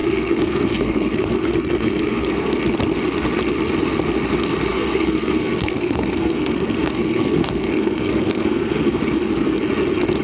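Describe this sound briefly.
Mountain bike rolling over a dirt track: a steady rumble of tyres on dirt and wind on the microphone.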